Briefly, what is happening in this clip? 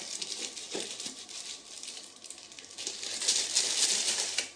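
Plastic parcel wrapping and a black plastic bag being torn and crumpled by hand.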